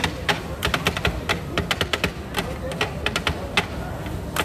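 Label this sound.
kothu blades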